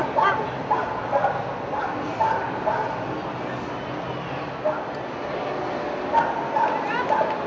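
A pit bull yipping and whining in short, repeated high calls over the chatter of a crowd.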